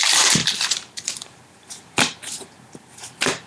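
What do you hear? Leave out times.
Football trading cards being handled and flipped through.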